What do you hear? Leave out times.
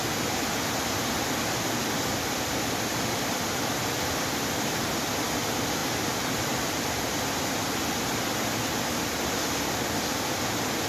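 Dam water rushing steadily, an even noise that does not change.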